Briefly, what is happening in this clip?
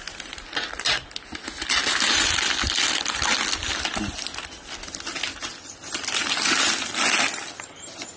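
Parcel wrapping of paper and plastic crinkling and tearing in irregular bursts as it is pulled off a box by hand.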